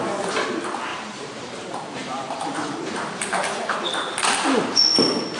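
Table tennis hall between points: scattered light taps and clicks, such as the ball bouncing and footsteps, and two brief high squeaks about three and a half and four and a half seconds in, over low voices in the hall.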